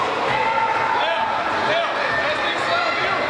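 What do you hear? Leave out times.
Futsal game sounds in an echoing sports hall: players and spectators calling out over one another, with the ball bouncing and being kicked on the court.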